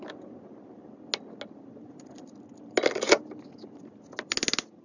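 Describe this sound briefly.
Metal clicks and short scrapes of a Galil rifle bolt being worked in its steel receiver: seated, rotated into lock against the chamber face and drawn back out, in irregular bursts, to leave witness marks on the marker-coated locking lugs.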